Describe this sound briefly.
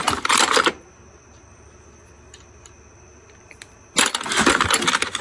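Metal hand tools clattering and clinking together as a hand rummages for a wrench on a workbench: three bursts of rattling, with single sharp clicks in between.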